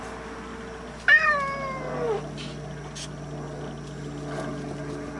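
A domestic cat's single loud meow about a second in, starting high and sliding down in pitch over about a second, over a faint steady hum. The sound cuts off suddenly near the end.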